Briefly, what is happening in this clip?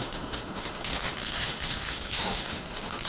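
Foil wrapper of a Topps Chrome Formula 1 trading card pack crinkling and tearing as it is ripped open by hand, in a string of irregular crackles.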